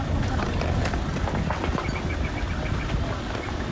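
Footsteps on dirt ground as someone walks, over a steady low rumble of wind and handling on the microphone, with scattered light knocks. About two seconds in comes a short, even run of faint high ticks.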